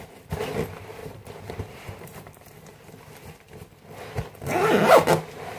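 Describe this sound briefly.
A zipper on a black fabric bag being pulled in several separate rasping strokes, with handling rustle between them.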